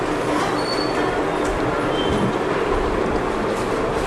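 Steady, even rushing background noise with no clear rhythm or pitch.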